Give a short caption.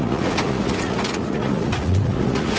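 Rally car's engine running hard, heard inside the cabin, with gravel and stones striking and rattling against the car's underbody in a stream of sharp clicks as it drives fast on a loose dirt road.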